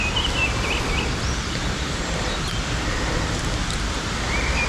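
Birds chirping in short phrases about half a second in and again near the end, over a steady low outdoor background noise.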